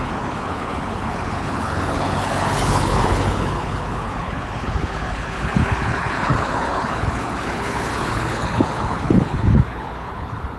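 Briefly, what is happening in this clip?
Road traffic: about four vehicles pass one after another, each swelling and fading away.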